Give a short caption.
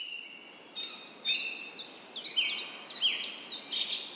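Forest birds calling.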